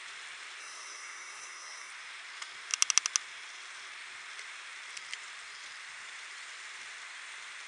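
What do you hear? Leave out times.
Pot of water boiling hard with an egg poaching in it: a steady bubbling hiss.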